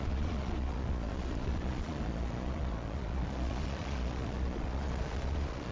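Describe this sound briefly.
Steady wind rushing and buffeting on the camera microphone, heavy in low rumble, over the wash of choppy sea water.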